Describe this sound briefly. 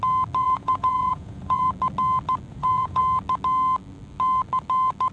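Morse code sent by hand on a straight key, heard as the FOXX-3 QRP transceiver's sidetone: a single steady beep switching on and off in uneven dots and dashes while the 20-metre crystal-controlled rig transmits.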